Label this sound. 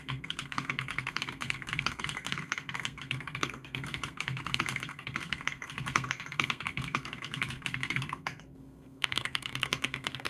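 mechanical keyboard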